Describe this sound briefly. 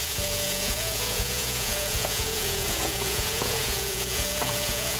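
Pork pieces searing in a stainless steel stockpot and stirred with a wooden spoon.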